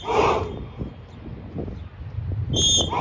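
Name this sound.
group shout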